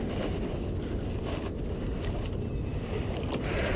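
Steady low wind rumble on the microphone over open water beside a small rowboat-type boat.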